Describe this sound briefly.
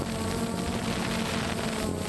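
DJI Phantom quadcopter's four brushless motors and propellers buzzing steadily in flight, heard close up from the camera on its airframe.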